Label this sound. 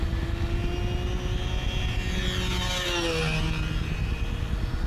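model aircraft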